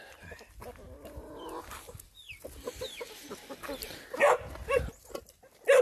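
Chickens clucking and calling while being fed, faint at first, then a few short, loud calls in the second half.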